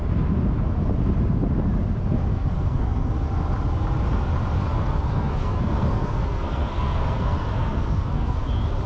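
Steady low rumble of a car driving, road and engine noise.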